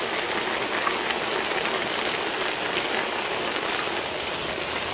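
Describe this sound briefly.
Whole chickens and boiled eggs cooking in red sauce in a large metal pan, sizzling steadily with a scatter of small pops.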